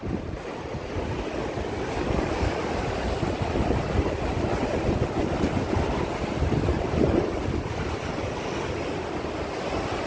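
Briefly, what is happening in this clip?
Sea surf washing and breaking against rocks, a steady rushing noise, with wind rumbling on the microphone.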